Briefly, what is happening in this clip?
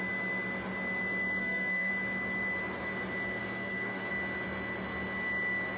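Brass-melting induction furnace running: a loud, steady high-pitched whine over a dense rushing noise.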